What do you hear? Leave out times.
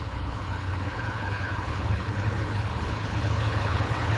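Sanriku Railway diesel railcar pulling out and passing close by: its diesel engine's low drone builds.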